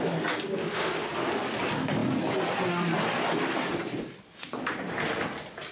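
A heavy homemade wooden desk scraping across a wooden floor as it is pushed, for about four seconds. This is followed by knocks and rattles as an office chair is pulled in and sat on.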